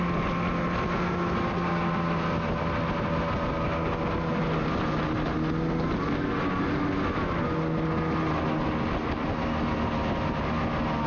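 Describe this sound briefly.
Outboard motor of an aluminium racing dinghy running flat out, a loud steady drone whose pitch wavers only slightly as the boat speeds along.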